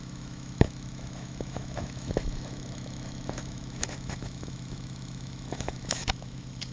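Rewound CPU-fan Bedini pulse charger running, its transistor-switched coils giving a steady low hum of several evenly spaced tones while it charges a battery. A few sharp clicks cut in, the strongest about half a second in.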